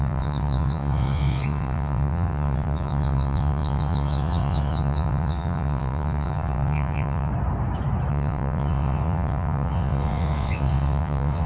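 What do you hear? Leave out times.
Several birds chirping and trilling at intervals over a steady low background rumble.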